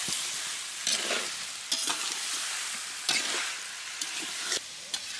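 A metal spatula stirring vegetables frying in a large wok, over a steady sizzle. The spatula scrapes sharply against the pan every second or so.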